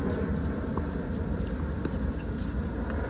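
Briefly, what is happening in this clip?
Tennis balls struck by racquets during a doubles rally: a few sharp pops.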